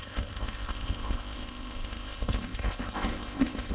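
Mountain bike rolling down a rough, rocky trail: a steady low rumble with scattered clicks and rattles of the bike over the ground.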